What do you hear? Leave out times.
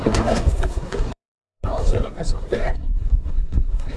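Wind rumbling and buffeting on the microphone in gusts aboard a small open fishing boat, with short stretches of indistinct voices.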